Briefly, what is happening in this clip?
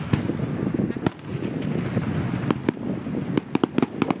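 Aerial firework shells bursting in sharp bangs.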